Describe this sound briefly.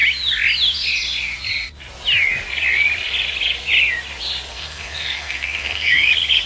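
Many small birds chirping and twittering together, with short, quick, overlapping calls throughout.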